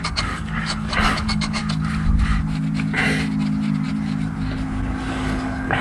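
A ratchet wrench clicking rapidly for about a second as a bearing-cap bolt under the T-25 engine is run in. Then light scraping and handling of metal parts, over a steady low hum.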